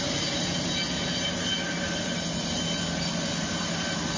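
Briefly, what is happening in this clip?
Band sawmill running and cutting a western red cedar log into 15 mm boards: a loud, steady machine noise with a few held whining tones.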